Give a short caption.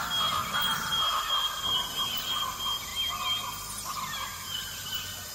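Wild animal and bird calls on a nature-documentary soundtrack: short repeated high chirps.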